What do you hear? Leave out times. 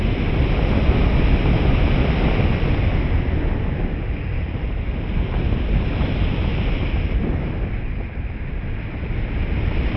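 Wind rushing over an onboard camera's microphone on a 3.6 m RC glider in flight.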